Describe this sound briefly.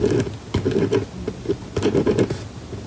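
Soft scratching and rustling right at the phone's microphone, coming in uneven bursts with small clicks, as of the phone being handled or rubbing against hair or fabric.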